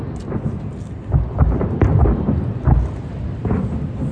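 Aerial fireworks shells bursting in a rapid string of deep booms, densest between about one and three seconds in.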